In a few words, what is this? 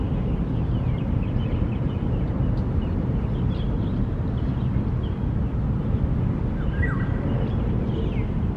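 oriole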